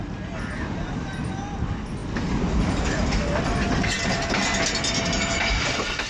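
Hitachi ALCO HBU-20 diesel-electric locomotive running as it pulls a passenger train along the platform, with a steady low rumble and repeated clicks of wheels over rail joints. A thin steady tone joins about three and a half seconds in and stops just before the end.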